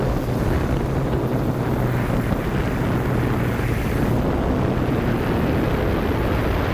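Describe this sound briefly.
Yuneec Q500 quadcopter's electric motors and propellers running steadily in flight, heard close up from the drone's own camera: a continuous buzzing hum whose pitch wavers slightly as the drone manoeuvres.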